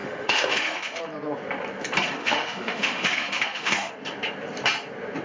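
Irregular sharp metallic clanks and knocks, several a second, as conveyor parts are handled while an underground mine conveyor is extended.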